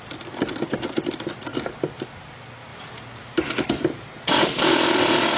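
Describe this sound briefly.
Air wrench driving the centre bolt of a three-arm puller to draw the clutch pulley off a Sanden SD7 A/C compressor, in two bursts.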